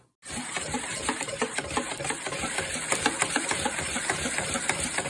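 Wire whisk stirring a thin rice-flour and tapioca-starch batter in a bowl: a quick, steady run of clicks and taps as the wires knock against the bowl, starting just after a brief silence.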